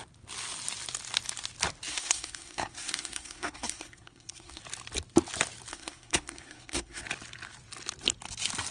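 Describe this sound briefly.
Slime being squeezed and kneaded by hand.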